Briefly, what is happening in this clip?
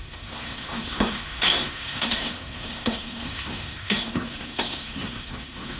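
Diced potatoes sizzling steadily in hot oil in a stainless steel wok.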